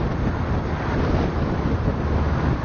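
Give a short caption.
A Subaru Impreza driving at city speed, heard from inside the car.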